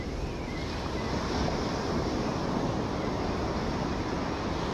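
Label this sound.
ocean waves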